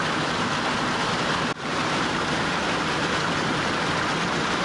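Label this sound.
stream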